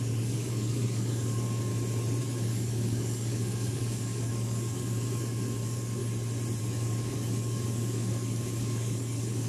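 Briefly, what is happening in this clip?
C-130 Hercules' Allison T56 turboprop engines running, heard from inside the cockpit as a steady, loud engine noise.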